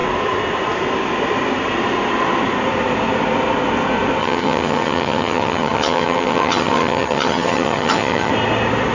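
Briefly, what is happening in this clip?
Metal spatula clinking and scraping on a large round steel griddle of frying minced meat.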